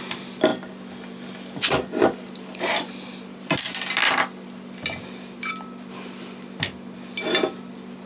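A metal fork clinking and scraping against a skillet and plates as pieces of cooked grouse are served: a string of separate clinks and knocks, with a busier cluster about four seconds in and one short ringing clink. A steady low hum runs underneath.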